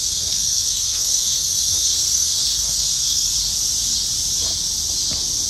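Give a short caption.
Steady high-pitched chorus of insects, with a low rumble underneath and a few faint ticks.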